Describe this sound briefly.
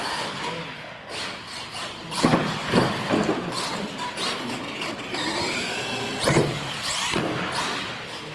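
Radio-controlled monster truck doing a freestyle run on a concrete floor: its motor whines, rising and falling in pitch with the throttle, broken by repeated sharp knocks as it hits ramps, lands jumps and crashes.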